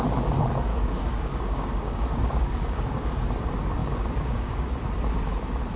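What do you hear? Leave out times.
A car being driven, with a steady low rumble of road and engine noise.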